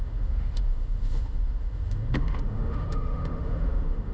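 Steady low rumble of a car's engine and road noise heard from inside the cabin while driving, with a few sharp clicks; about halfway a humming tone rises slightly and then holds steady.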